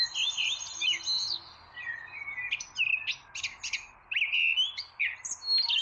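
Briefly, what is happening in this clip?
Small songbirds singing.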